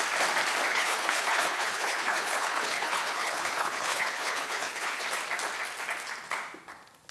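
Audience applauding, dying away about six and a half seconds in, followed by a single sharp knock.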